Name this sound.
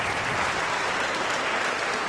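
applause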